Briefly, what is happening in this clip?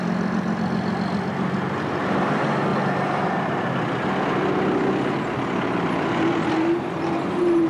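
Diesel bus engines running at low speed in busy street traffic, with cars passing and engine notes coming and going as buses move off.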